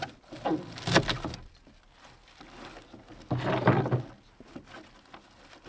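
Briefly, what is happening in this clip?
Kitchen prep handling at a wooden counter: irregular knocks, scrapes and rustles as a knife and sliced greens are scraped off a cutting mat, a plate and plastic tub are moved, and leafy cilantro is handled.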